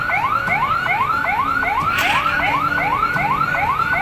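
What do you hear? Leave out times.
Vehicle siren in a fast yelp.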